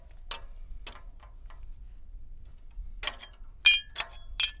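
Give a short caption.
Irregular metallic clicks and clinks of a screwdriver working against the steel knife sections of a New Holland 451 sickle bar mower's cutter bar as the worn blades are pried off, over a low steady rumble.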